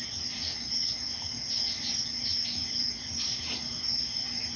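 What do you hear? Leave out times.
Steady high-pitched chirring of crickets, with short faint scratches of a felt-tip marker writing on paper now and then.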